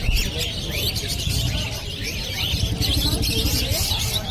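A cage full of lutino rosy-faced lovebirds chirping, many shrill, quick calls overlapping. From about halfway a low, evenly pulsing motor hum joins in underneath.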